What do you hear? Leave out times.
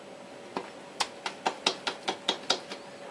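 A syringe and a bird's skull being handled in a porcelain sink.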